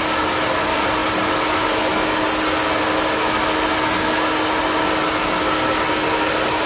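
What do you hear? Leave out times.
Prife iTeraCare terahertz health blower, a handheld hair-dryer-like device, running steadily: a rush of blown air with a steady hum from its fan motor.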